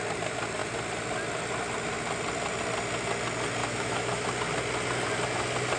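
Farm tractor's diesel engine running steadily under load as it pulls down the tractor-pull track, a low hum that grows slightly louder as it comes closer.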